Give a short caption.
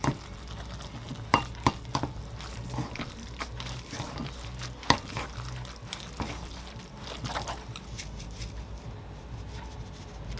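Wooden chopsticks mixing oil-dressed noodles in a ceramic bowl.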